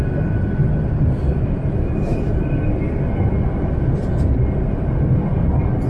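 Steady low rumble of an E3 series Shinkansen running at speed between stations, heard from inside the passenger cabin, with faint thin whines and a few faint ticks over it.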